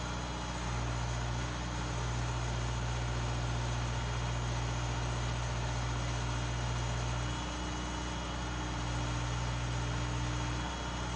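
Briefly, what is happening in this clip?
Diesel engine running steadily to drive a truck-mounted pressure digger's hydraulics while the boom is raised.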